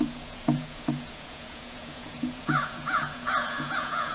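Crows cawing: a quick run of about four caws starting about two and a half seconds in, with a few soft knocks scattered before and after.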